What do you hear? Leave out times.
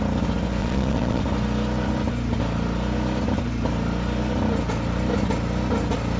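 The Model R's two-cylinder, horizontally opposed pony motor is running and cranking the big two-cylinder diesel while oil pressure builds.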